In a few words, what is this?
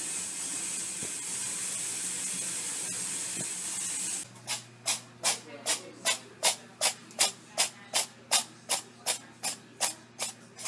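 running water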